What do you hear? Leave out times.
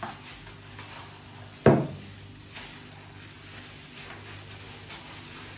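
Gloved hands kneading and squeezing chunks of marinated mutton in a bowl, a soft wet rustling of plastic gloves and meat.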